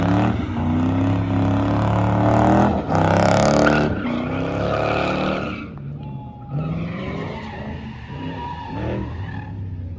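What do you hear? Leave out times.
A car doing burnouts and donuts: the engine revs hard, rising and falling as it spins, while the tyres squeal against the asphalt and smoke.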